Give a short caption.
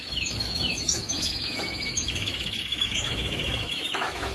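European goldfinches twittering and chirping while they bathe in a shallow water dish, with repeated wing-fluttering and splashing in the water.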